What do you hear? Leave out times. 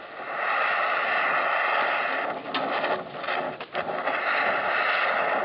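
Gas cutting torch blowing a low flow of oxygen into a clogged moped muffler, burning off the oil caked inside.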